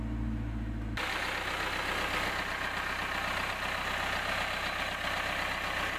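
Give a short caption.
CAT 320 GC excavator's diesel engine running on a test run after repair. It idles steadily.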